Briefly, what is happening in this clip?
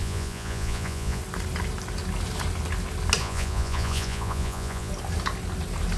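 Battered sweet potato slices deep-frying in hot oil: a steady sizzle with scattered crackles and sharp clicks.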